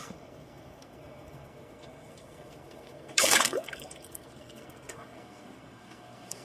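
Common snapping turtle splashing in its tank water: one short, loud splash about three and a half seconds in, over a steady low hum.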